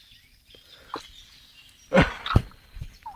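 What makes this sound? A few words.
bird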